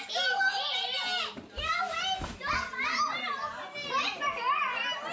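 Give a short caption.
Several young children talking and calling out over one another in excited, high-pitched chatter.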